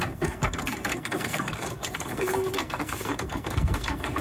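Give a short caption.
Hens pecking fast at feed in a trough: a dense, rapid run of beak taps and clicks.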